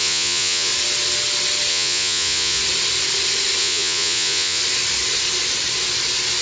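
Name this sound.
power sprayer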